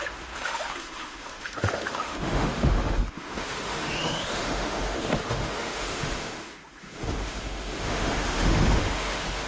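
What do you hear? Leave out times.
Kayak paddle strokes dipping and splashing in river water, with wind rumbling on the microphone; the level rises and falls.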